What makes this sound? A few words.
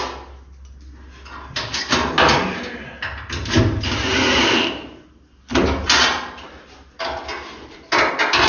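drill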